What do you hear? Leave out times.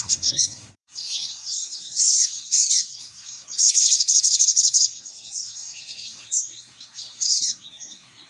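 Sunbird (sogok ontong) giving bursts of rapid, high-pitched chirps and trills, repeated again and again with short pauses between.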